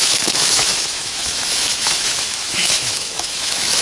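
Tall green and dry grass rustling and crackling close to the microphone as it is pushed aside, with scattered small snaps of stems.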